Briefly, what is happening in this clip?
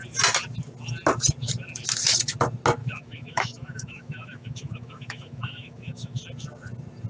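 Packaging being crumpled and handled.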